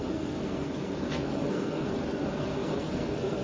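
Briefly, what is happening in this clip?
Hand hammer striking a hot tomahawk head, forged from a black powder rifle barrel, on a steel anvil.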